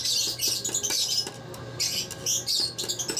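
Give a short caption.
Stick (arc) welding on a steel wire grid.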